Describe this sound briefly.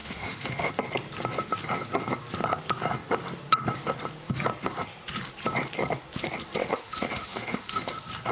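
Hand-held stone grinding chillies, shallots and garlic into a wet paste on a flat stone grinding slab: quick, irregular strokes of stone scraping and crushing against stone through the wet paste.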